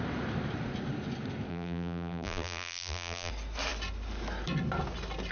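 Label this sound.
tamping rod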